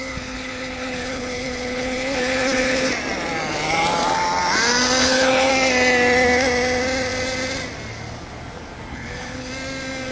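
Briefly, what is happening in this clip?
HPI MT2 nitro RC stadium truck's small glow-fuel engine buzzing at a high pitch as the truck drives around, revving up and easing off again and again with the throttle.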